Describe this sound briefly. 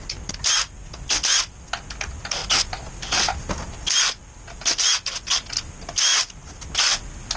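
Wrench and ratchet clicks and metal-on-metal clinks as bolts are undone on an engine.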